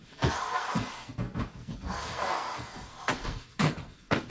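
Household kitchen clatter: several knocks and bumps, like cupboard doors and things being set down, with two stretches of hissing noise, about half a second in and again around two seconds in.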